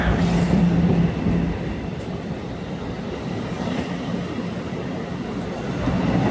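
NJ Transit MultiLevel double-deck commuter coaches rolling slowly along the platform. Steady rail rumble with a low hum underneath.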